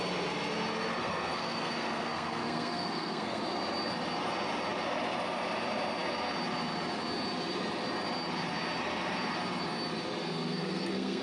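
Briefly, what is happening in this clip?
Sanitaire SC679J commercial upright vacuum cleaner running on carpet.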